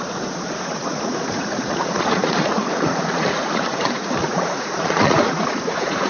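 Sea surf washing against a rocky shoreline: a steady rush of water, with a few faint knocks.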